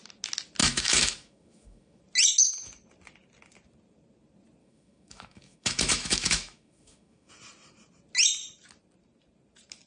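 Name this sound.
lovebird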